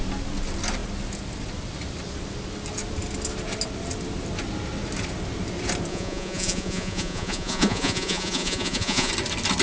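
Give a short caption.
Sped-up workshop sounds of an engine being worked into place on a hoist and creeper: rapid metallic clinks and jangles of hoist chains and hand tools, with scattered knocks.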